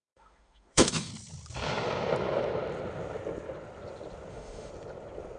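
A single gunshot about half a second in, followed by a long echo rolling back off the hillsides and slowly dying away.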